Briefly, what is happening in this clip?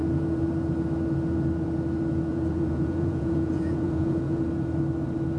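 Steady drone of a Boeing 737-700's CFM56-7B jet engines heard from inside the cabin: an even rumble with a held low hum and a fainter high whine over it, unchanging throughout.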